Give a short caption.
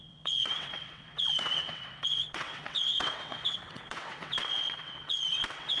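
Saturn missile battery firing in rapid succession.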